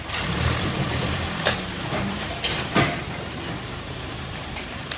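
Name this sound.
backhoe loader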